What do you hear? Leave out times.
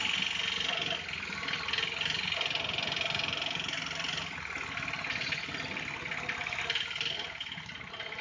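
Auto-rickshaw (tempo) engine running steadily while under way, heard from inside the open passenger cabin along with road noise.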